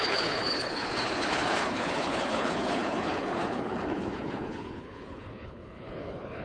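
F-16 fighter jet engine on a low, gear-down pass: a loud jet roar with a high whine that drops slightly in pitch as the jet goes by, fading as it moves away about four and a half seconds in.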